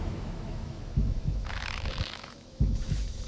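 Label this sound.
arrow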